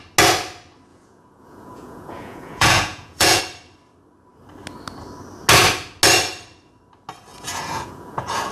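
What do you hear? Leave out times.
Steel cleaver striking a wooden cutting board as garlic cloves are smashed and chopped.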